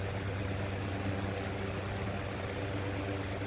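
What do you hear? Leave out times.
Shinic 9-inch electric fan's motor humming steadily: a low electrical hum with its overtones over a light hiss, easing off slightly in loudness. The motor has no start capacitor, so it is slow to come up to speed when cold.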